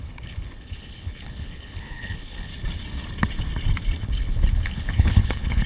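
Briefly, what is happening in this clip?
Mountain bike ridden fast over a wet, muddy dirt trail: wind rumble on the rider's camera microphone with tyre noise and rattling from the bike. It grows louder.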